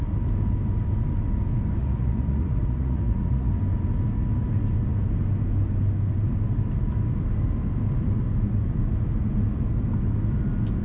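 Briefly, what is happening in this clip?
Cabin noise inside an Airbus A350-900 on approach: a steady low rumble of airflow and its Rolls-Royce Trent XWB engines, with a faint thin whine holding near one pitch.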